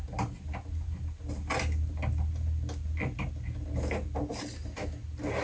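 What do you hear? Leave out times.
Hands handling and fitting a small toothed pulley and spacer into a 3D printer's Y-axis bracket.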